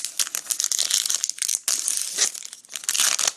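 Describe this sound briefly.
Foil trading-card packs crinkling and rustling as they are handled in an open cardboard hobby box. The crackle is irregular.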